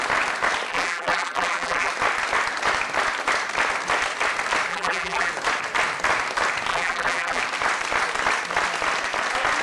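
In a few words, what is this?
audience applause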